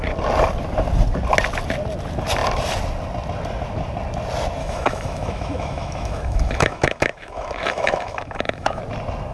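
Paintball markers firing sharp single pops, with a quick burst of three shots about two-thirds of the way through. Between them, rustling and scuffing as the player moves crouched over leaves and dirt.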